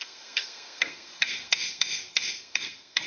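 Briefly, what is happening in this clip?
Hammer beating on a brake caliper that is being forced over a new brake rotor.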